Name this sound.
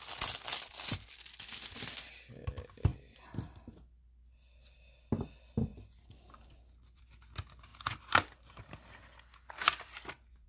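card box wrapping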